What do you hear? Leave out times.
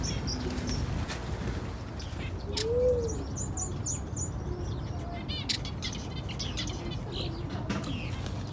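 Small cage birds in an aviary chirping and twittering: many short, high chirps and trills, with scattered sharp clicks.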